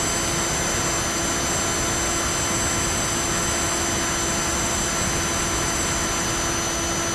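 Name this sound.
RC plane motor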